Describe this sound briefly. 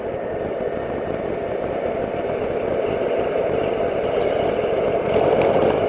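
Aprilia SportCity scooter under way.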